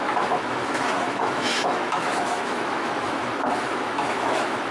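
Slotted spatula stirring syrup-coated fried boondi in a non-stick kadhai, with a handful of short scrapes and knocks of the spatula against the pan. The loudest knock comes about three and a half seconds in.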